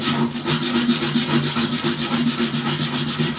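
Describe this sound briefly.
Abrasive sanding pad rubbed by hand over carved, fluted wood.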